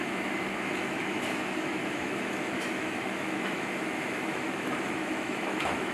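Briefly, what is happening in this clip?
Steady drone of commercial kitchen ventilation, with a low hum under a rush of air. A few light knife taps on a plastic cutting board.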